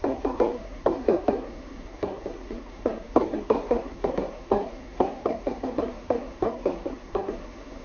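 Stylus tapping and sliding on a writing tablet during handwriting: a quick, irregular run of light taps that stops a little over a second before the end.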